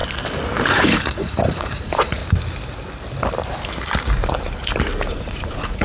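Close-miked eating and drinking mouth sounds: chewing, scattered clicks and smacks of the lips and tongue, and a sip through a straw from an iced drink.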